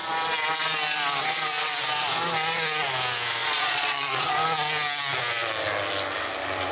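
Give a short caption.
Aprilia RS-GP MotoGP bike's big-bang V4 engine at racing revs, the pitch repeatedly falling and rising as the bikes brake into and accelerate out of corners.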